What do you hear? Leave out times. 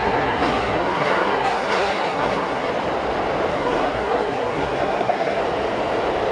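R160A subway train running into an underground station and braking to a stop: a steady, loud rumble of wheels on rail.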